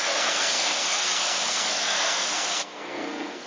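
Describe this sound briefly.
High-pressure washer jet spraying a tiled exterior wall, a loud steady hiss of water striking the tile over a low steady hum.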